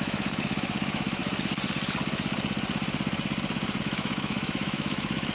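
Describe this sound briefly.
A small engine running steadily at an even speed, with a few brief splashes of hands in wet mud.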